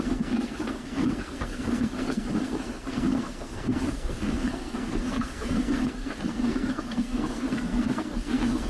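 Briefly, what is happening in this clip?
Ponies chewing and pulling at loose dry hay: a continuous, irregular crunching and rustling.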